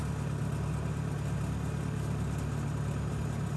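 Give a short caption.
Rice harvester engine running steadily at a constant pitch, with a few faint clicks over it.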